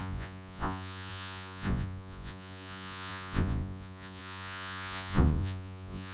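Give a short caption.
Small plastic squeegee scraping and rubbing over smart film on glass in short, irregular strokes, with occasional sharp ticks, as the film is pressed flat and bubbles are worked out.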